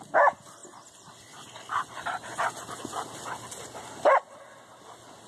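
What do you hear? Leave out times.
Dogs barking at cattle across a fence.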